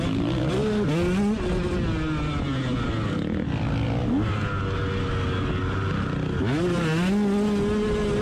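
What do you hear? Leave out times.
Motocross dirt bike engine running at race pace, its revs rising and dropping over and over through the jumps and corners.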